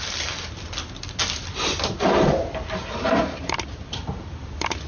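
Plastic parts of a foldable push-up board handled and set down on a wooden table: irregular rubbing and scraping with a few sharp clicks near the end. A chime begins at the very end.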